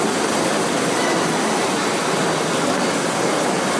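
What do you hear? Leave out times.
Core-filled snack extrusion line running: a steady, even machinery noise from the extruder, cutter and conveyors.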